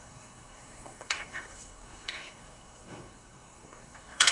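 Small steel clutch-housing bolts being handled and set down on a tabletop while threadlocker is put on them: a few faint clicks and light taps, then one louder short clatter near the end.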